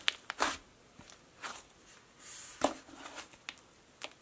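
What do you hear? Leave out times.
Pink clay slime being squeezed and pressed by hand, giving short sharp squishy pops and crackles at irregular moments, some in quick clusters.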